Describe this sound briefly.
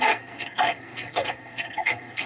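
A sound decoder's small speaker in a Piko EN57 model electric train playing simulated start-up sounds.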